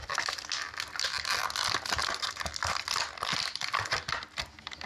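Stiff plastic toy packaging crinkling and crackling in a dense, irregular run of small clicks as hands work a figure out of it.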